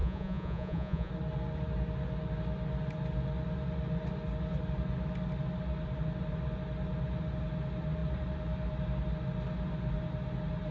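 Cabin noise inside an Embraer E175 jet airliner on the ground: a steady low rumble from its turbofan engines with a steady whine, holding one power setting throughout, with no takeoff spool-up. A second, lower whine fades out about three seconds in.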